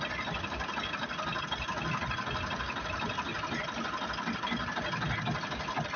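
Ford 4600 tractor's three-cylinder engine idling steadily, with an even, fast rhythmic pulse.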